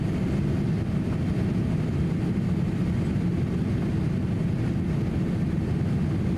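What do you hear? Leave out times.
Steady cabin noise inside a Boeing 787-8 airliner in flight: a low, even drone from the jet engines and the rushing air, with a faint steady hum above it.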